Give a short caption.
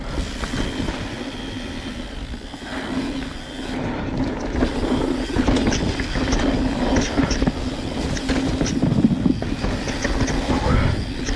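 Mountain bike rolling fast down a dirt singletrack, heard from a camera mounted on the bike: tyres running over dirt and small rocks and the bike rattling.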